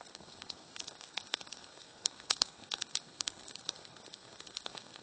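Small wood campfire crackling with irregular sharp pops; the loudest pop comes about two and a half seconds in.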